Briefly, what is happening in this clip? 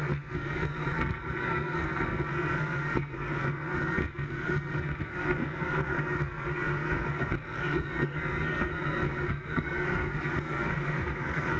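Speedboat engine running steadily at high speed, with wind buffeting the bow-mounted camera's microphone in irregular gusts.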